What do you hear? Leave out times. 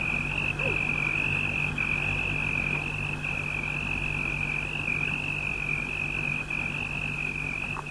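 A steady, high-pitched chirring chorus of night-calling animals that wavers slightly but never stops, over a faint low hum.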